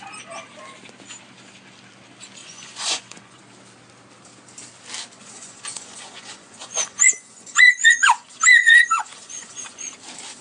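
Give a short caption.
Rough collie puppies whining and yipping: short, high-pitched falling calls in several bursts with quiet gaps between.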